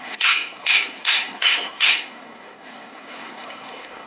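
Five sharp, loud hits in quick succession, about half a second apart, each dying away quickly, made in time with a kitchen knife raised and brought down in stabbing strokes.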